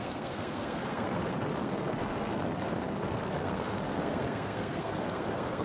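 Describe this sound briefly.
Helicopter running steadily, its rotor and engine noise heard from on board as a dense, even din.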